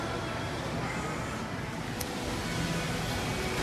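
Steady indoor background noise of a large, busy shop: a low, even hum with a faint murmur of distant voices and no distinct events.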